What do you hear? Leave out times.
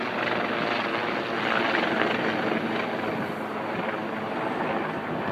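Military helicopters flying overhead.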